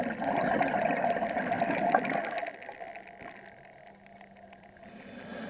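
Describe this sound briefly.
A scuba diver breathing through a regulator underwater: long, loud gurgling bursts of exhaled bubbles alternate with shorter, quieter hisses of inhalation, a few slow breaths in all.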